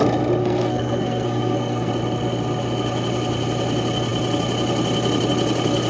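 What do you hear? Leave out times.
A drill press running, its twist bit boring through 3/8-inch steel plate: a steady motor hum under the scraping of the cut.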